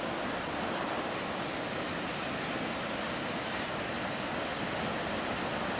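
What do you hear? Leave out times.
Surf breaking on a rocky shore.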